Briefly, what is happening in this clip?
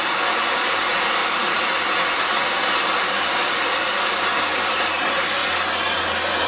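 MAP-gas torch burning with a steady hiss, its flame heating an aluminum tube for low-temperature aluminum rod brazing.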